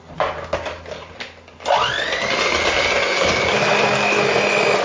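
Electric hand mixer beating a cookie dough: a few knocks as it is handled, then about two seconds in the motor spins up with a quick rising whine, runs at a steady high whine for about three seconds, and winds down near the end.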